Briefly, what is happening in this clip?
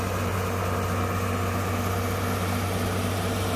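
Heavy diesel engine of a bulldozer running steadily.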